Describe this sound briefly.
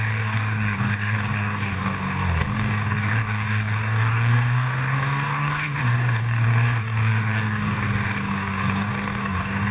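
Honda CRF450X's single-cylinder four-stroke engine pulling hard up a twisty road, its pitch climbing under throttle and dropping sharply several times at shifts or roll-offs for the bends.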